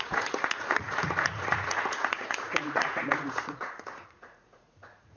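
Audience applauding: dense clapping that dies away about three and a half to four and a half seconds in.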